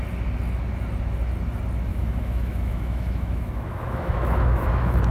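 Highway traffic: a steady low rumble of vehicles, growing louder about four seconds in as tyre noise from a passing vehicle swells.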